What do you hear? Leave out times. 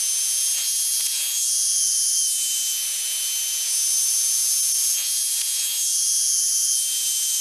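Handheld electric router running at full speed with a steady high whine as it cuts chamfers along the edges of a timber knee brace. The pitch sags slightly at times under load, and there are several brief stretches of louder hissing cut noise as the bit bites into the wood.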